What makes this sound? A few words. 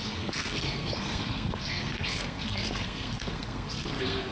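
birds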